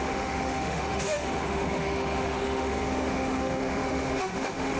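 A Volvo FM12 truck's diesel engine runs steadily under heavy load as it slowly pulls a roughly 98-tonne transformer load. It is a constant drone with a few brief clicks about a second in and near the end.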